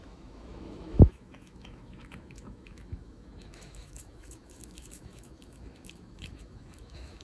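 A cat eating soft crumbled food out of a person's palm: many small chewing and licking clicks. One loud dull thump about half a second in.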